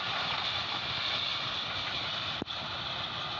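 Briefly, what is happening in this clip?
Passenger coaches of a Pakistan Railways express train running past close by: a loud, steady rumble and rattle of steel wheels on the rails.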